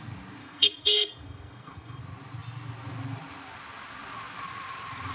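Motorcycle horn beeping twice about a second in, a short toot then a slightly longer one, over the low running of the motorcycle's engine. Near the end a whine rises slowly in pitch.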